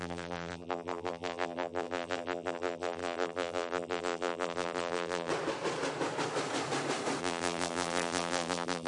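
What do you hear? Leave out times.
Ex-Canadian Pacific steam locomotive and its open-air passenger cars passing close by, wheels clicking over the rail joints in a fast, even rhythm.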